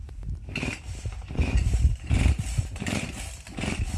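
Cedrus two-stroke chainsaw being pull-started over and over, the engine turning over in short repeated bursts on each tug of the starter cord without catching.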